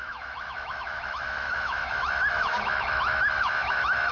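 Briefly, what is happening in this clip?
Several emergency-vehicle sirens sounding together from a line of passing ambulance and fire trucks, slow rising-and-falling wails overlapping fast repeated yelps. A few short blasts cut in on top.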